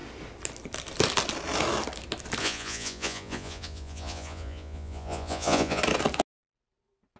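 Plastic packing tape on a cardboard box being cut and torn open, a dense crackling with many sharp clicks, which stops abruptly about six seconds in.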